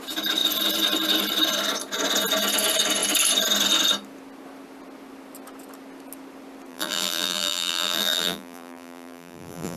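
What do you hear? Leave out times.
Needle file rasping along the edge of a square steel tube clamped in a bench vise.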